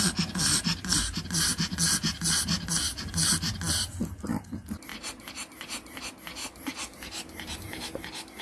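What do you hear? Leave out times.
Maltese dog panting fast and heavily, with a hoarse, rasping sound mixed into each breath, while recovering from surgery for pyometra.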